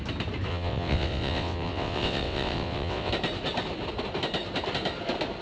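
Amtrak passenger train coaches rolling past close by, a loud rushing rumble of wheels on rails with rapid clicking and clattering. It cuts off abruptly near the end.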